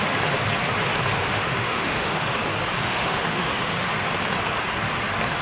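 HO-gauge model train, a C57 steam locomotive model hauling coaches, running along the track with a steady, even whirring hiss of metal wheels on the rails and the running gear. There is no chuffing beat. A brief dropout comes at the very start.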